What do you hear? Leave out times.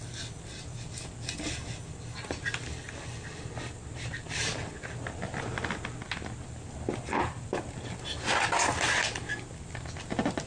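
Handling noises as a cast iron engine cylinder block is lowered onto a tape-wrapped centering pipe and lathe faceplate. A few light clicks come first.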